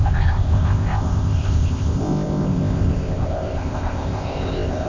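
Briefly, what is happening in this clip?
Car engine and road noise heard from inside the cabin while driving.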